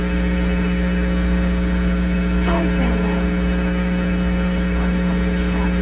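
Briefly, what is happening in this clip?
Steady electrical hum with many overtones, strongest in the low range, with faint voices now and then.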